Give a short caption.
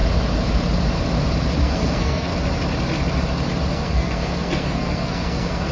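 A tram passing close on street track.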